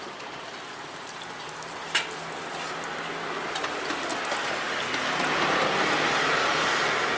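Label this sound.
frying oil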